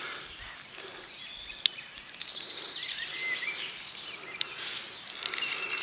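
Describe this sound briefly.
Birds singing and chirping.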